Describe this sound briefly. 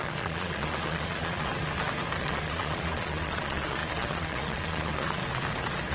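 Steady outdoor hiss of light rain.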